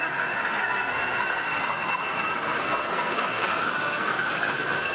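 Model freight train running along a layout, with a steady high whine and rolling noise from the motor and wheels on the track.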